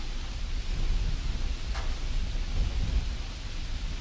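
Steady rushing hiss over a low rumble, with a light tap about two seconds in.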